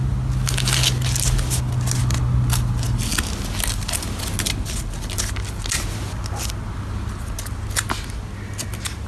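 A deck of plastic-sleeved Yu-Gi-Oh trading cards being handled: sleeves sliding and rustling against each other in scattered clicks as the cards are fanned, then the deck squared up and tapped down, with one sharp click about five and a half seconds in.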